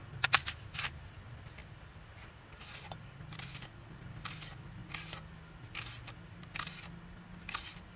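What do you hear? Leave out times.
Kitchen knife peeling and slicing onions held in the hand.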